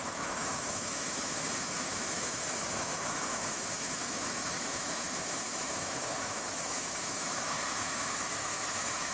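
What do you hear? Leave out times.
500 W CNC fiber laser cutting machine cutting 2 mm galvanized steel sheet: a loud, steady, high hiss from the cutting head as it works along the sheet, unbroken throughout.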